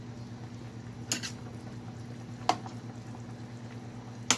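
A ladle and a fork clink sharply against a stainless steel pot three times while stirring through a simmering pork soup. Under the clinks there is a steady low hum.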